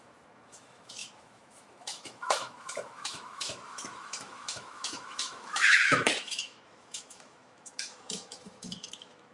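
Exercise equipment clattering: a run of quick clicks, about three or four a second for several seconds, ending in a loud clatter and heavy thud about six seconds in, with a few scattered clicks after.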